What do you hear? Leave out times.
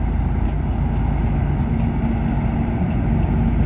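SU46 diesel locomotive arriving with a passenger train: a steady, loud diesel engine hum that grows louder as it draws near and runs alongside.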